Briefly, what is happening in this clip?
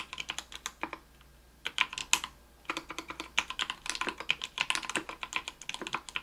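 Typing on an Octagon V3 mechanical keyboard with Krytox 105-lubed Everglide Sakura Pink 45 g linear switches in an aluminium plate and GMK keycaps.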